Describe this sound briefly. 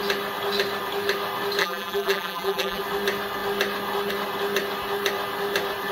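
Kodak Reels film scanner advancing Super 8 film frame by frame.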